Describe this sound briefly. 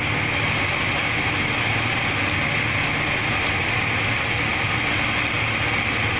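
Zenair CH 701 light aircraft's engine and propeller running steadily in flight, heard from inside the cabin with a constant rush of airflow noise.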